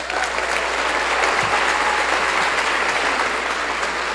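Audience applauding. It starts at once, holds steady, and eases a little near the end.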